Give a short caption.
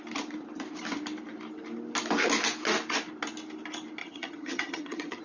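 Scattered light clicks and knocks of screws being taken out of a metal inverter case and dropped one by one into a small glass dish.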